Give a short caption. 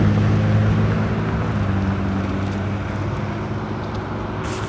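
Freight train of oil tank cars rolling away on the rails.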